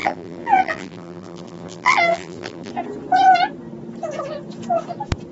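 Golden retriever whining: a string of short, wavering high-pitched whimpers, about six over a few seconds, with a faint steady hum underneath.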